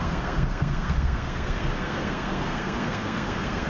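Fountain water pouring down a tilted spiral chute and splashing into a stone pool: a steady rushing, splashing noise.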